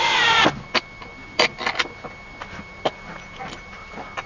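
Plastic planetary gearbox parts of a cordless drill being pressed together and twisted into place by hand: a brief scraping rasp, then a handful of small, sharp plastic clicks and taps.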